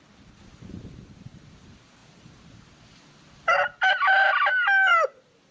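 A rooster crows once, about three and a half seconds in: a short first note, then a longer held note that falls away at the end. The crow is squeaky, which the owner wonders is down to a cold.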